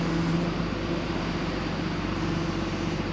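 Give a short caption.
A tow truck's engine idling steadily, a low even hum.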